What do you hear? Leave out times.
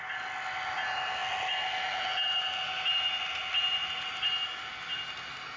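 HO-scale model train running past close by.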